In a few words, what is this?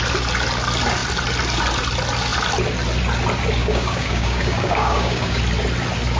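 hot spring water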